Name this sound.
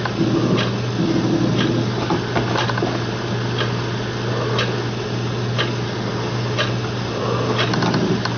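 computer mouse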